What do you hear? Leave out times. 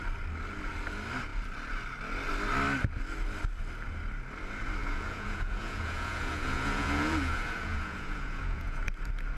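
Can-Am DS450 quad's single-cylinder four-stroke engine running hard under race throttle, its pitch rising and falling as the rider accelerates and backs off, with a few brief cuts where the throttle is chopped.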